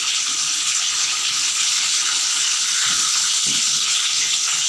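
Masala-coated fish steaks sizzling steadily in hot oil in a frying pan, with a light tap near the end.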